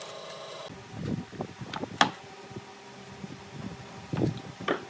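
Bandsaw motor running without cutting for about a second. Then comes a series of sharp knocks and light clatter as pine pieces are set down and shifted against each other on a wooden workbench, loudest about two seconds in.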